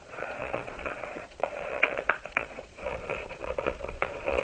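Rustling of packaging being handled, with scattered small clicks and taps.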